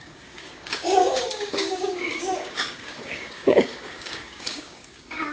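A young child babbling without clear words, in short rising and falling vocal runs, with a brief sharp sound just before three and a half seconds in.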